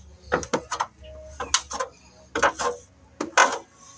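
Irregular knocks and clicks, about a dozen spread unevenly: footsteps and shifting weight on a fiberglass stepladder as someone climbs down it.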